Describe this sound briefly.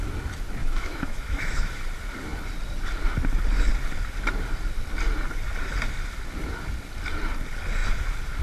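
Sweep-oared rowing boat under way at a steady stroke rate of about 28.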